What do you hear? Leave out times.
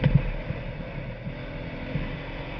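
Dirt bike engine being ridden along a trail, its pitch rising and falling as the throttle opens and closes, with a few sharp knocks and wind on the microphone.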